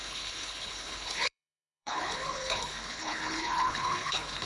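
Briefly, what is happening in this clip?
Gram-flour pakoras deep-frying in a steel pan of hot oil, a steady sizzle, with a few sharp clicks of metal tongs against the pan as they are turned.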